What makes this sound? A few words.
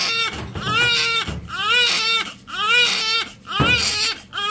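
baby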